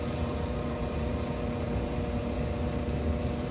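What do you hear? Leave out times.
Dremel rotary tool's small motor running at a steady high speed with a felt polishing tip fitted, while an agate is held against the tip for cerium oxide polishing.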